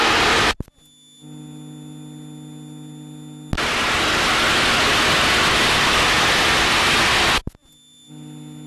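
Cockpit intercom audio switching abruptly between a loud, even open-microphone hiss and a quieter, steady electrical hum with a few fixed tones. It starts on hiss, drops to hum about a second in, jumps back to loud hiss for about four seconds from near the four-second mark, then falls back to hum near the end.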